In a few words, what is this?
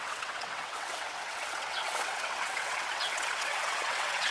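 running water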